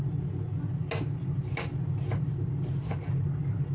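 Kitchen knife slicing red onion on a wooden cutting board: a few sharp knocks of the blade on the board, the loudest about a second in and near two seconds, over a steady low hum.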